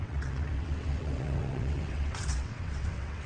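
Steady low drone of highway traffic, with one short tick about two seconds in.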